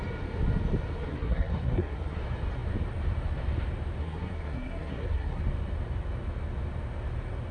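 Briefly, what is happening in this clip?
Last cars of a freight train rolling away over the rails.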